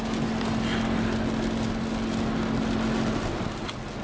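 A car driving on a wet road, heard from inside the cabin: a steady engine hum over an even rush of tyre and road noise, the hum dropping away about three and a half seconds in.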